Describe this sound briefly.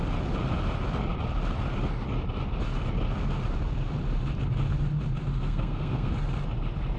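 Motorcycle engine running steadily at cruising speed, with road and wind noise on the camera's microphone.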